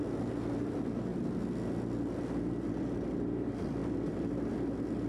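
Boat engine running steadily while the boat is under way, with the rush of wind and wake water over it.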